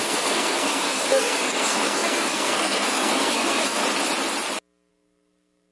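Steady rain, an even hiss that cuts off suddenly about four and a half seconds in.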